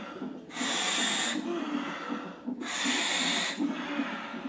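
A woman breathing in twice, about two seconds apart, through a gas-and-air (nitrous oxide) mouthpiece. Each long inhalation draws a loud hiss through the demand valve.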